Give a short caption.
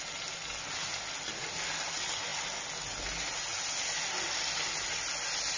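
Small fish frying in a wok of hot oil and spiced tomato masala, a steady sizzle as they go into the pan and are stirred with a metal spoon.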